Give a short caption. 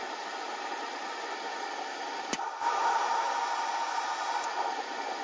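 PID-controlled forge running with a steady rushing noise, sped up fourfold, while held near its 1750-degree set point.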